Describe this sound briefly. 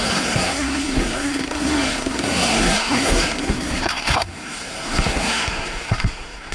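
Husaberg TE 300 two-stroke enduro bike engine revving up and down under the rider, with sharp knocks over the ground.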